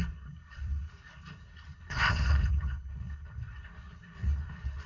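Quarter midget race car's engine running, under a heavy low rumble of wind on the camera microphone, with a louder hissing rush about two seconds in.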